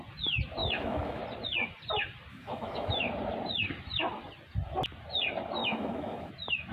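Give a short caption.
Milk squirting in short jets into a steel pail as a cow is milked by hand.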